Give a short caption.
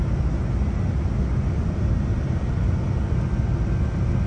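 Steady cabin rumble inside a Boeing 787-10 descending to land: engine and airflow noise from its Rolls-Royce Trent 1000 engines. Faint high whining tones come and go over it.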